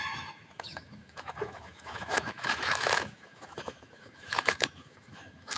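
Crushed coconut's fibrous husk being torn and pulled apart by hand, in several short rasping bursts. A brief high-pitched sound is heard at the very start.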